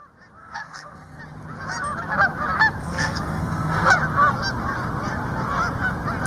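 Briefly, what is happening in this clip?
A large flock of Canada geese honking together, many overlapping calls at once.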